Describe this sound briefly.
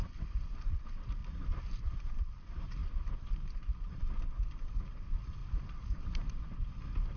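Mountain bike riding along a dirt trail, heard from the bike: steady wind rumble on the microphone with scattered small rattles and knocks from the bike over the ground.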